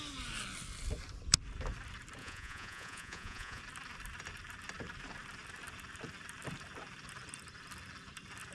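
Fishing reel on a cast: the spool whirs out with a falling pitch, then a sharp click about one and a half seconds in as the reel is engaged. After that comes the steady whir of the reel cranking a squarebill crankbait back in.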